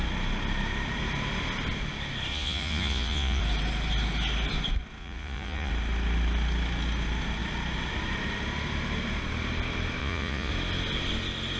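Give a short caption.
Go-kart running at racing speed around an indoor track, its motor and tyre noise heard from the driver's seat.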